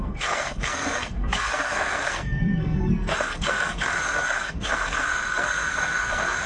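Power drill boring out a seized aluminium-and-steel-threaded bottle-cage rivnut in a road bike frame, which had spun in place instead of unscrewing. The drill runs in a string of short bursts and then a longer run of about two seconds near the end, with a steady high whine while it cuts.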